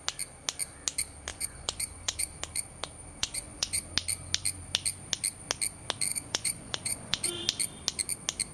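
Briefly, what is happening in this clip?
A cicada's steady high-pitched buzz.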